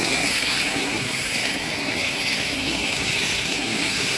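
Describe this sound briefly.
Hose-fed mortar spray gun blasting wet plaster onto a brick wall with compressed air: a steady, unbroken rushing hiss over a low mechanical drone.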